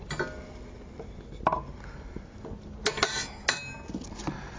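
Split wooden sticks being laid into the feed opening of a Petromax RF33 rocket stove, knocking and clinking against its stainless-steel feed shelf and fire chamber. There are several separate sharp knocks, the loudest a little after three seconds in.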